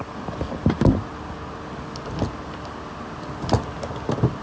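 Clicks and knocks of a tripod light stand's mounting head being handled and adjusted, with the loudest knock about half a second in and a few lighter ones after.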